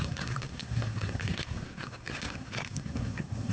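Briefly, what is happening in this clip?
A toddler chewing a soft sour gummy candy with her fingers in her mouth: many small, scattered wet mouth clicks and smacks.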